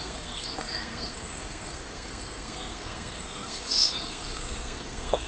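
Insects chirping faintly and steadily in the background in high, thin tones. About four seconds in there is one brief soft hiss.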